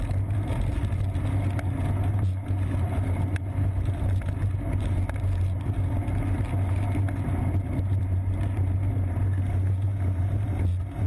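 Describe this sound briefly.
Loud, steady low rumble of wind and road vibration picked up by a seat-post-mounted GoPro Hero 2 in its housing on a bicycle riding over a wet road.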